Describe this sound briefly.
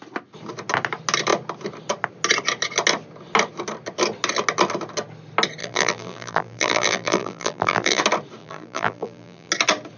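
Ratchet wrench clicking in short runs of rapid ticks, with brief pauses between strokes, as it tightens a nut down onto a threaded rod.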